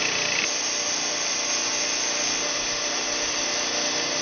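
Bench grinder running while a dull twist drill bit is sharpened against its grinding wheel: a steady motor hum with grinding noise, and a thin high-pitched whine from about a half to two and a half seconds in.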